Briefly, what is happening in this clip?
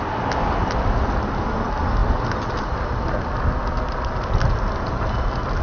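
Wind rushing over an action camera's microphone and tyre rumble from an e-bike being ridden along tarmac, with scattered small clicks and rattles.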